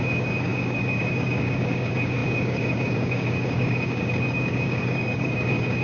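Steady machinery drone of a large running generator engine, a constant low hum with a steady high whine over it, unchanging throughout.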